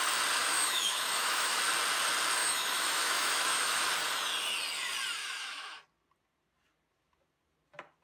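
Ryobi JM82GK 6-amp corded biscuit joiner running at full speed while it is plunged twice into the end grain of a pine 2x4. Its pitch dips briefly with each push as the blade bites into the hard end grain. The motor cuts off about five and a half seconds in, followed by a couple of light knocks.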